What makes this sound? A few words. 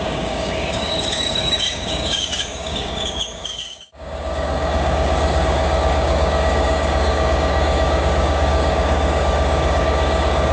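train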